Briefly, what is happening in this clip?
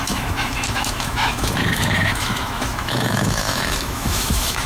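Two Japanese Chin dogs growling and panting as they tussle over a chew stick.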